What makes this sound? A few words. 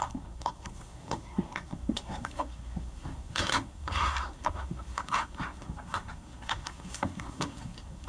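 pop-it toy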